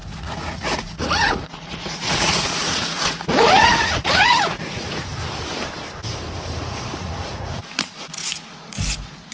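A zipper pulled in a few quick strokes, loudest about three and a half seconds in, amid rustling fabric and handling noise.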